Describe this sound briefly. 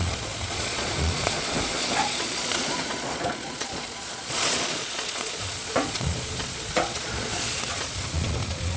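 Beef burger patties and streaky bacon sizzling on a charcoal barbecue grate over lump wood coals.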